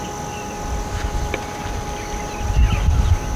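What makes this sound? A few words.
hippo, insects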